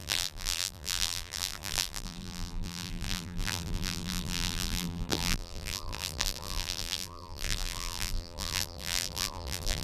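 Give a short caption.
Hands rubbing and smearing wet mud plaster onto a wall, with scraping and many sharp clicks.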